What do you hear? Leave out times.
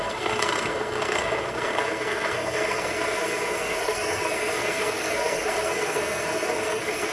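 Benchtop drill press running steadily as a DeWalt multi-step cobalt bit cuts into half-inch AR500 hardened steel plate under steady downward force.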